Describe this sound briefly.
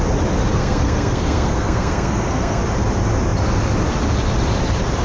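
Steady outdoor background rumble and hiss, mostly a low, fluctuating rumble of wind on the microphone; no balloon pop.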